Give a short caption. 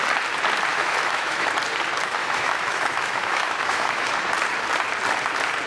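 Steady applause, a dense, even patter of hand claps.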